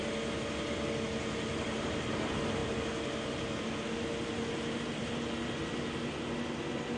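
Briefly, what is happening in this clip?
Inside a moving Scania L113CRB bus: its rear-mounted 11-litre six-cylinder turbo CNG engine runs under the cabin's road noise as a low rumble.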